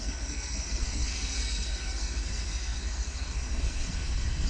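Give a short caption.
Diesel freight locomotives, a Ferromex SD70ACe among BNSF units, rolling slowly past.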